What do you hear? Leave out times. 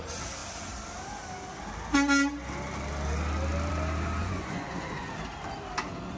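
McNeilus automated side-loader garbage truck.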